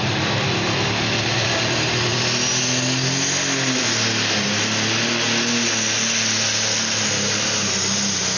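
Diesel pulling tractor running hard as it pulls the sled down the track. The revs climb about two and a half seconds in, with a thin rising whistle over the engine, then the engine runs steady under load.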